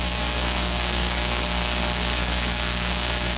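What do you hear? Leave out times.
Steady low electrical mains hum with an even hiss, unchanging throughout.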